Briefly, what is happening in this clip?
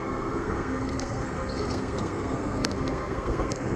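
Axial Ryft RC rock bouncer driving on sand: its electric motor and geared drivetrain give a steady whine over a rough, low rushing noise.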